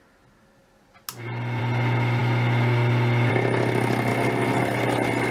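A switch clicks and the Emco Compact 5's milling head motor starts, then runs steadily with a low hum and a higher whine, the sound shifting a little about halfway through. It cuts off suddenly at the end.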